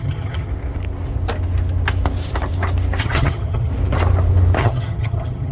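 Heat press tape being peeled off and transfer paper handled: a scatter of short crackles and rustles over a steady low hum.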